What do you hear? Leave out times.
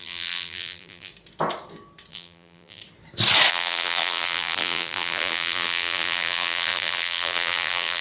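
Baking paper crinkling and rustling as it is folded over a seed-coated rolled sandwich and pressed down.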